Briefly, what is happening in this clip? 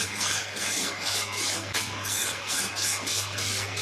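A hand file pressed against a laminated wood cylinder spinning on a lathe, rasping in quick, evenly repeated strokes over the steady hum of the lathe's motor.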